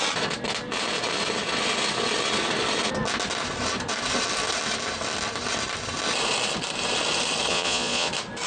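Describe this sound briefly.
Electric arc welding.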